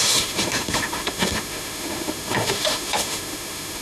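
Scattered light clicks and ticks from fingers handling the wiring and parts inside an opened CD player's chassis, with a short rustle at the very start.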